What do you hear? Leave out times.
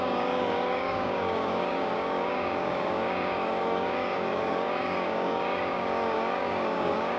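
Air-powered orbital polisher with a foam pad running against a car's front bumper, giving a steady whine whose pitch wobbles up and down.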